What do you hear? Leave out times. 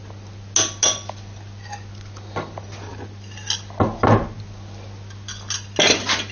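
Metal spoon scraping seeds and pulp out of a halved butternut squash, with sharper clinks of the spoon against a glass bowl.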